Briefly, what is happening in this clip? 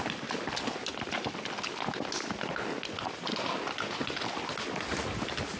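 Horse's hooves clopping irregularly on a stony dirt trail as it is ridden along.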